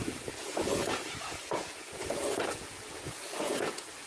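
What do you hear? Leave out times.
Kitchen knife slicing a carrot into rounds on a cutting board.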